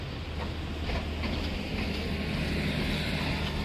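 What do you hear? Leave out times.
Passenger train running on the line, its wheels clacking over rail joints in a dense, irregular stream of clicks over steady rolling noise.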